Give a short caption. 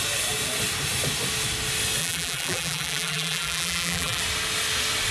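Steam roller's steam escaping in a steady hiss.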